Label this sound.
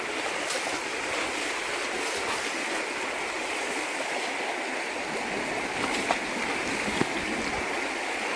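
stream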